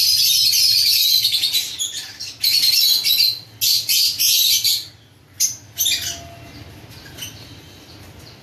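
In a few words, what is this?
cage birds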